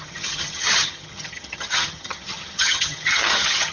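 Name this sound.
plastic bag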